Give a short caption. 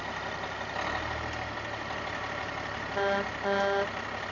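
Steady simulated diesel engine sound from RC toy construction vehicles.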